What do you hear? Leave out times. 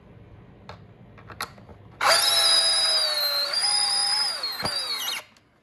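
Power drill driving screws to fasten a leg onto a foam taxidermy manikin.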